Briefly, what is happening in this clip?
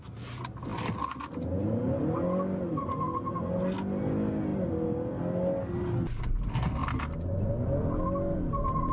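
Tuned Honda Accord 2.0T turbo four-cylinder launched at full throttle from a stop, heard from inside the cabin. The engine note climbs in pitch and drops back with each upshift of the 10-speed automatic as the car pulls hard, and the stability control reins in wheelspin.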